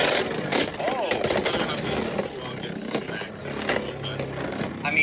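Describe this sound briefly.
Two Beyblade Burst spinning tops battling in a plastic stadium.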